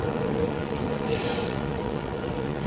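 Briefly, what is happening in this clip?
LIRR train of C3 bilevel coaches, with a DM30AC locomotive on the rear, rolling out and away down the track: a steady rumble with a held tone that slowly fades.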